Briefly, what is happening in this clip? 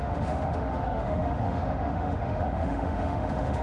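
Volvo B9TL double-decker bus with its 9.4-litre Volvo D9B diesel running steadily under way, a constant engine note over a heavy low rumble with no marked gear change or change in speed.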